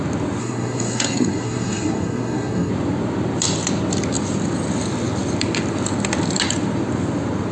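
A few light metallic clicks from a watch's metal link bracelet and case being handled in the fingers. The sharpest click comes about a third of the way in, over a faint steady hiss.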